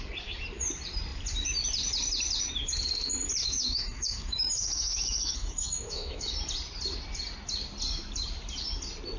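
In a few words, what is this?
songbird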